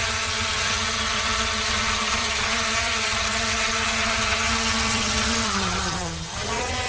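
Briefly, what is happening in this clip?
Small folding quadcopter drone's propellers buzzing overhead, a steady many-toned whine that grows louder as it comes down close.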